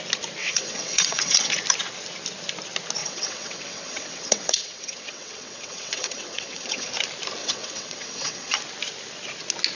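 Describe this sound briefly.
Plastic ignition-coil connectors on a Honda CBR954 Fireblade being unplugged by hand and quickshifter splitter plugs pushed in, with the wiring loom rustling. Scattered sharp clicks.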